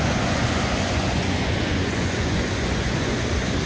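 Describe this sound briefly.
Waterfall on the Provo River: high whitewater pouring over rock ledges, making a loud, steady rushing that does not change.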